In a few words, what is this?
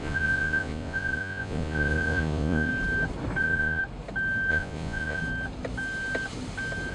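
reverse beeper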